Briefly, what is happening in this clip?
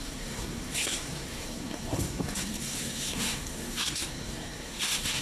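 Four brief rustling scrapes over a faint steady hiss, with no engine running.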